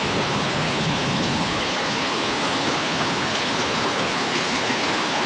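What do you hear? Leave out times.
Torrential tropical rain falling steadily: a loud, dense, unbroken hiss of rain on foliage and the patio roof.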